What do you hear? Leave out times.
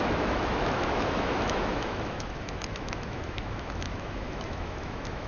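Steady rushing of a river, with a campfire crackling and popping now and then.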